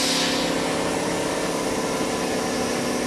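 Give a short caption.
Portable CNC plasma cutter's arc cutting steel plate, a steady hiss.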